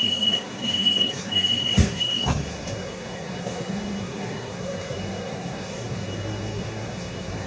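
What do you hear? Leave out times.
Four short high-pitched warning beeps inside a Solaris Urbino 18 III articulated city bus.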